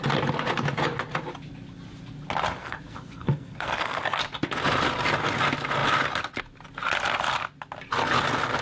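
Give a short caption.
Hard scallop shells clattering and grating against each other as they are scrubbed by hand in a pot of water. The rattling comes in repeated bursts with short pauses between them.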